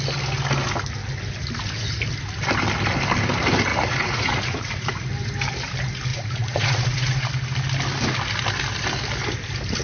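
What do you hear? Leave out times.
Water running in a steady stream from a tap and splashing into a basin as peeled sugarcane stalks are rinsed under it by hand, with scattered knocks of the stalks against each other. A low steady hum sits underneath.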